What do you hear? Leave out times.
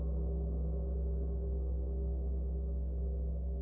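36-inch Sun Gong ringing with a deep low hum and many steady overtones, slowly fading.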